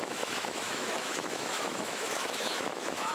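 Steady rushing noise aboard a small boat moving through a sea cave: the boat's running and the water washing around it blend into an even hiss with no clear engine note.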